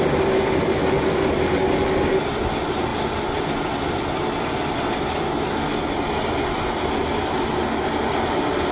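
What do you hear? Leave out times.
Machinery running steadily with a rattling clatter, while water pours from a pipe into a concrete tank.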